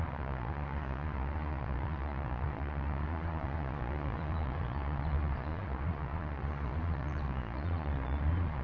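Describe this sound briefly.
Wind buffeting the microphone: a steady rushing, rumbling noise with no distinct events.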